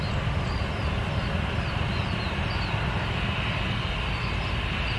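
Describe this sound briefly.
Steady low rumble of a twin-engine jet airliner's engines as it rolls along the runway, mixed with passing road traffic, slowly easing off. A faint high chirp repeats over the top.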